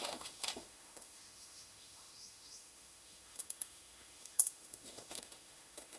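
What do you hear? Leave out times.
Small steel washers and a bolt clinking and being handled on a wooden tabletop.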